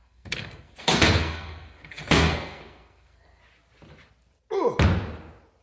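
Plastic lids of a Della twin-tub portable washing machine being banged shut: a bang about half a second in, two loud bangs about a second apart, then a quick double bang near the end, each ringing briefly.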